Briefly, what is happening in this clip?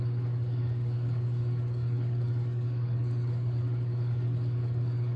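Logan 6560 lathe running steadily with a strong, even low hum, its chuck spinning a nylon bar.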